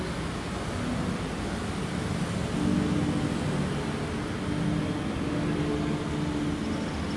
Tainan Fire Department 台南市消防局 - Swallows singing 燕子鳴叫聲
In the afternoon, swallows are singing around the Tainan Fire Department.
Tainan City, Taiwan